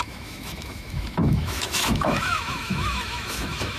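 Two sharp knocks in a small fishing boat, about a second apart, over a faint steady background.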